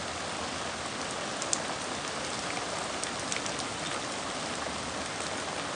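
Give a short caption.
Hard, steady rain falling on leafy plants, lawn and wooden boards, an even hiss with many small drop ticks through it.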